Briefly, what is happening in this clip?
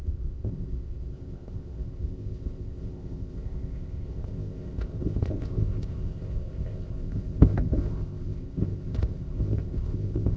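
Steady low rumble of engine and tyre noise heard from inside a moving car's cabin as it drives along a city street.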